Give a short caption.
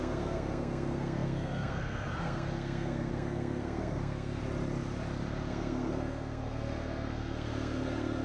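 Single-cylinder four-stroke ATV engine running steadily while riding a dirt trail. Its pitch dips and picks up again a few times as the throttle is eased and reopened.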